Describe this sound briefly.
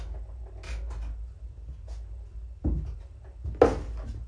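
Kittens playing on a blanket-covered floor: scattered light taps, scuffs and rustles.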